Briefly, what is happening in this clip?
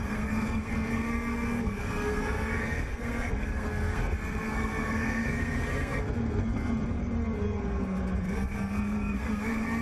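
TM 125 cc two-stroke kart engine at racing speed, heard from the driver's seat: its pitch climbs again and again and drops back as the kart accelerates and slows through the lap.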